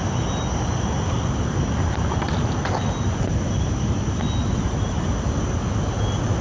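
Night insect chorus: a steady, continuous high-pitched trilling, with a few sharp clicks or taps between about two and four seconds in.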